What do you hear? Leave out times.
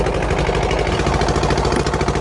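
Boat engine running steadily.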